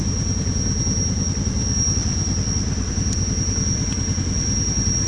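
Kawasaki KVF 750 Brute Force's V-twin engine idling steadily, with a thin high whine that stops near the end.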